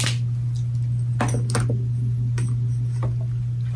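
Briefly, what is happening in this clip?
A steady low electrical hum with about eight scattered faint clicks and small lip sounds from liquid lipstick being applied to the lips.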